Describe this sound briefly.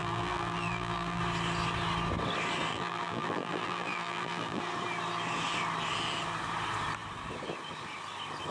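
Kubota M6040SU tractor's diesel engine running steadily under load as it pulls a disc ridging plow through dry soil.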